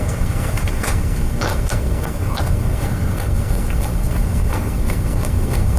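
Scattered light metal clicks and ticks as an aftermarket clutch lever is worked into its perch and lined up for its pivot bolt, over a low steady hum.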